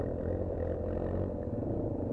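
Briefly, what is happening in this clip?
Honda TRX 400EX quad's single-cylinder four-stroke engine running under load, its pitch rising and falling with the throttle as it works through mud and brush, with scattered knocks and clatter from the rough ride.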